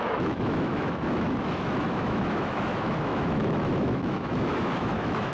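Ice grinding and crunching along the hull of a 140-foot Bay-class icebreaking tug as it pushes through broken river ice: a steady, rough rumble.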